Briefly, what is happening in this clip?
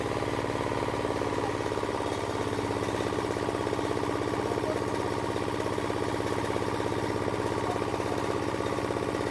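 Small engine driving a water pump, running steadily at an even pitch.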